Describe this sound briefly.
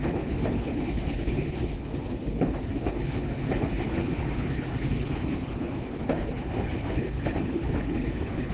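Train of coaches rolling slowly past at a platform, wheels clicking over rail joints with a low diesel engine running underneath.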